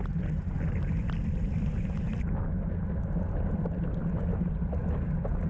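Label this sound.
wind noise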